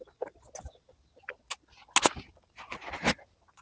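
Close-miked eating sounds from a person chewing a mouthful of rice and fried egg: scattered wet smacks and clicks, with a louder sharp smack about two seconds in and a longer, noisier burst around three seconds in.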